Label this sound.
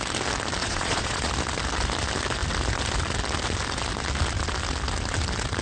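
rain on tent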